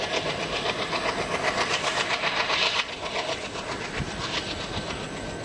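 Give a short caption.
Passenger train rushing past close by, its wheels clattering rapidly and rhythmically over the rail joints.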